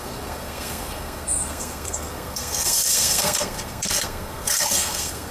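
Handling noises at an engine's oil filler: a plastic oil jug, a funnel and a shop towel being handled, making several short rustles, scrapes and clinks in the second half, over a steady low hum.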